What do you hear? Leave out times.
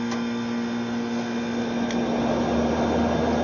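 Steady machine hum with a few small clicks.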